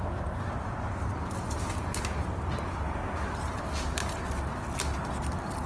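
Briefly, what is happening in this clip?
Handling noise.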